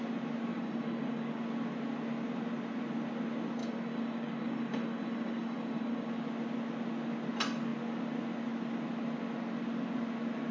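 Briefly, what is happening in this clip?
Steady hum of running shop equipment with a few sharp clicks.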